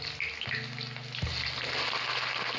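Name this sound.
frying onions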